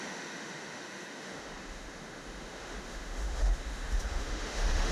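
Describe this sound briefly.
Surf breaking and washing up a gravel beach, a steady rush of water.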